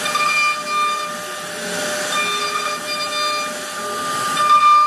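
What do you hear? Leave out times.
CNC router spindle whining at a steady pitch while its bit carves a wooden bed panel.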